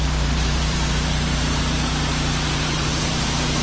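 Pressure washer running steadily, a fan-tip nozzle hissing as it sprays rinse water onto vinyl siding, over a low steady machine hum.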